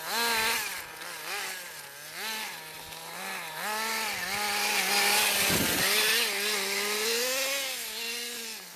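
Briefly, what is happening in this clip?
Stock 2.5cc two-stroke nitro glow engine of an HPI Nitro MT 1 radio-controlled truck, revving up and down over and over as it is driven, and dropping back to a steady idle in between.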